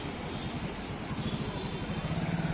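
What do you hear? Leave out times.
Vehicles crossing the Rajghat road-and-rail bridge make a steady low rumble.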